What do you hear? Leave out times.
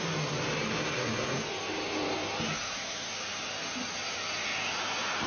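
Vacuum cleaner running steadily, its nozzle being drawn over a cat's fur.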